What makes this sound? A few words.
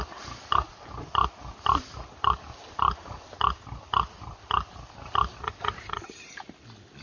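pig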